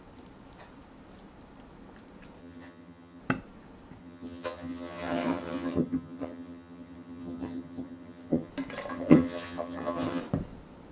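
Spatula scraping and tapping against a pan and a ceramic plate as sautéed edamame and mushrooms are served out. A single knock comes about three and a half seconds in, then a short scraping rustle, then several soft knocks near the end.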